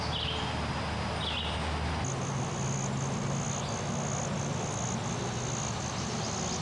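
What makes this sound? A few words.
insects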